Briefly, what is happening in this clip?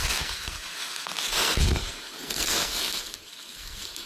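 Footsteps and rustling through tall weeds and grass, with dry stems crackling as snake tongs push the brush aside.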